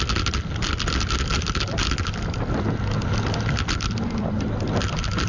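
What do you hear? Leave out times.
Voodoo Bizango 2020 hardtail mountain bike running fast down a dirt trail: steady tyre rumble with frequent rattles and knocks as it goes over bumps, and wind buffeting the microphone.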